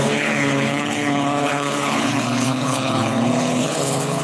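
Engines of several folkrace cars running hard at fairly steady revs as they race through a gravel corner, their overlapping pitches forming one continuous drone.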